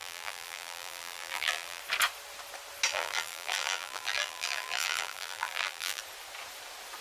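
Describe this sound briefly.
Scattered light metallic clinks and clanks as a trailer's fold-up metal loading ramps are raised and secured.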